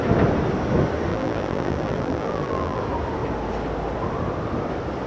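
Steady low rumble of a distant New York City Subway train on an elevated line. A faint wailing tone falls and then rises in pitch near the middle.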